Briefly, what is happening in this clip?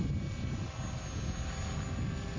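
Align T-Rex 500 electric RC helicopter flying overhead: steady rotor noise with a thin, high whine from its electric motor and drivetrain.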